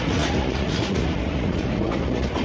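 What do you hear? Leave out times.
Indian Railways passenger train rolling into a station, heard from an open coach doorway: a steady rumble of wheels on rail, with a few sharp clicks as the wheels pass over rail joints.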